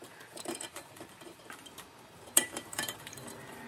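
Small steel parts of a Walther P-38 pistol slide clicking and scraping as the loaded chamber indicator is worked in behind its little spring with a pin tool. One sharp metallic click comes about two and a half seconds in, with a few smaller clicks just after.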